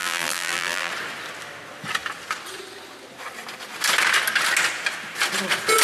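STIGA rod table hockey in play: clusters of sharp clacks and knocks from the puck and plastic players striking each other and the rink, with quieter stretches between. Just before the end a steady pitched tone begins.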